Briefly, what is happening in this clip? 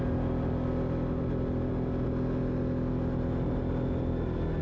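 Linhai 500 ATV's single-cylinder engine running steadily as it is ridden.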